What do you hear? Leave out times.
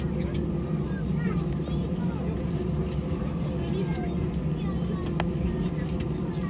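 Steady low rumble and hum of an Airbus A320's engines at taxi idle, heard from inside the cabin as the jet taxis after landing, with passengers' voices murmuring faintly and a few sharp clicks.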